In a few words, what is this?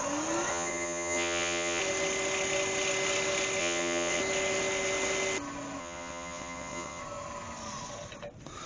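wood lathe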